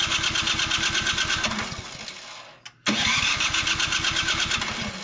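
Snowblower's MTD Powermore 270-XU engine cranking on its plug-in electric starter in two bursts of fast, even chugging. Each burst winds down and stops, the first about two and a half seconds in and the second near the end, and the engine never fires: a no-start.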